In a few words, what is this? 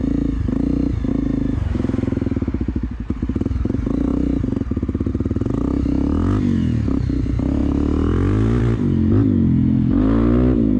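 motorcycle engine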